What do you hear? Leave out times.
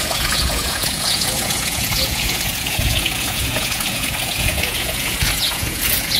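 Water trickling steadily in a shallow stream that feeds a rock-lined pond.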